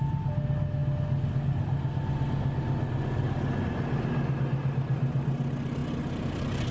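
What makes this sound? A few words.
passenger train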